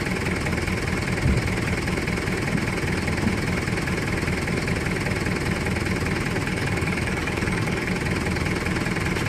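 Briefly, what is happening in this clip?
Flatbed tow truck's engine running steadily while a crashed Ferrari 458 is pulled up onto the bed.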